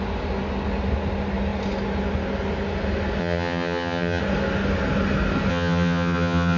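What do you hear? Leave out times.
A train approaching and running past a level crossing.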